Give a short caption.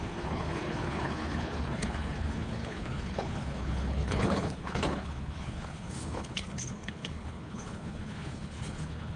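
Motorcycle engine idling with a steady low rumble, with scattered clicks and knocks as the rear delivery top box is opened and handled.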